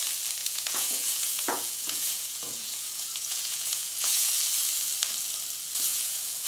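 Butter melting and sizzling in hot oil in a stainless steel wok with garlic, ginger and dried chillies, stirred with a silicone spatula that taps against the pan a few times. The sizzle swells twice in the second half.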